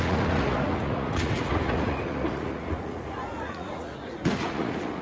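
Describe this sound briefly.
Aerial firework shells bursting overhead.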